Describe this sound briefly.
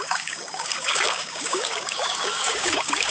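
Choppy reservoir water lapping and splashing against a stone dam wall, in small irregular slaps over a steady wash.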